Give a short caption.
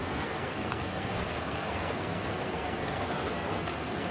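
River water running steadily at a wading crossing.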